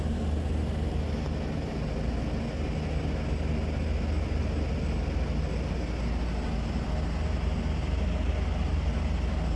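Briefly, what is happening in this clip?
Steady low hum and rush of a running packaged air-conditioning unit, with no change in pitch or level.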